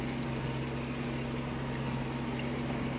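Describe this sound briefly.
Diesel engine of a Case IH Quadtrac tractor running with a steady drone while the tractor pulls a drainage-tile plow, heard from inside the cab.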